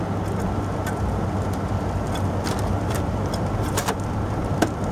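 Window air conditioner running steadily, its compressor humming and fan blowing, running well on a newly fitted dual run capacitor. Several short plastic clicks and knocks come as the filter is pushed into the front grille, the loudest about four seconds in.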